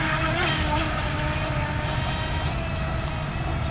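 Brushless electric motor of a radio-controlled model whining steadily as the model skims across water, with small wavers in pitch in the first second.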